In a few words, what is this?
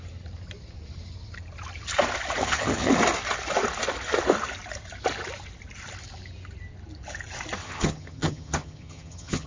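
splashing water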